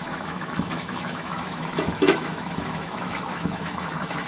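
Chicken curry bubbling on the boil in an open pot, a steady wet simmer dotted with small pops, with one short louder sound about two seconds in.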